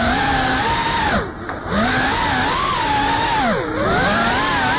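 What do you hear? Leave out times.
FPV racing quadcopter's motors whining, the pitch wavering with the throttle.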